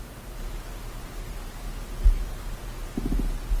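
Low steady hum and room noise on a microphone, with one soft low thump a little past halfway.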